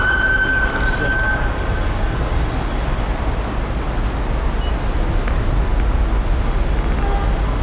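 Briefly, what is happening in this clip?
Emergency vehicle siren giving short whoops, each sweeping up and holding a steady high note, repeated in groups through the first two-thirds.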